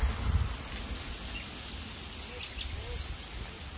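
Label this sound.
wind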